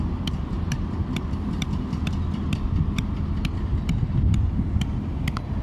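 Hammer tapping on metal with a regular beat of about two sharp, ringing taps a second, over a low engine rumble.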